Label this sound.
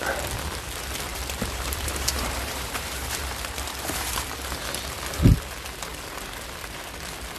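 rain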